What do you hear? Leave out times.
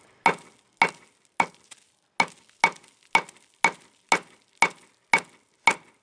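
Claw hammer striking an iPod Touch on a paving slab over and over, dozens of sharp blows crushing its cracked glass screen.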